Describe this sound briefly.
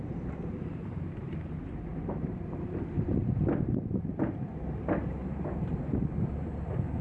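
Wind buffeting the microphone over a steady low rumble, with a few brief knocks here and there.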